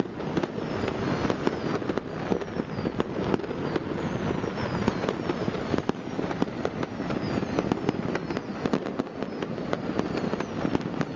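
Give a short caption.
Many fireworks and firecrackers going off at once across a city, a dense, continuous crackle of bangs with no pause, and now and then a thin falling whistle.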